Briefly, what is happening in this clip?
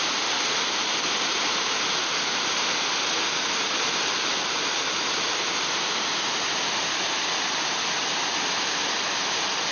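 Wide cascading waterfall pouring over a rock step into a pool: a steady, even rush of water that holds constant without a break.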